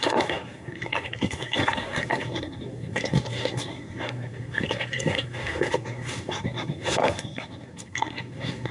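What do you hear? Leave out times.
A dog eating boiled rice and egg from a plastic bowl.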